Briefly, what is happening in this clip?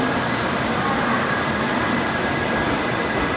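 Shinkansen Type 923 "Doctor Yellow" electric test train moving slowly along a station platform.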